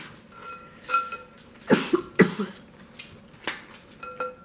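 Boiled crab-leg shells cracked and snapped apart by hand, a few separate sharp cracks.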